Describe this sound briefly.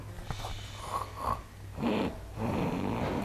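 A person making pretend snoring sounds, with a few knocks and rustles.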